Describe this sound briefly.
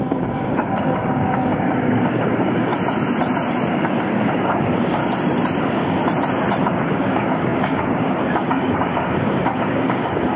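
Freight train of coal-loaded hopper wagons passing close by, with a steady heavy rumble and rapid clicking of wheels over the rail joints.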